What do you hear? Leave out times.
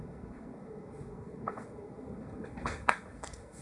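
Folded towels and linens being handled and stacked: soft cloth rustling with scattered sharp taps and knocks.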